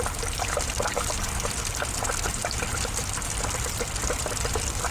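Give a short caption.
Water pouring and trickling steadily into a small rock-lined pond, with many small drips and splashes scattered through it.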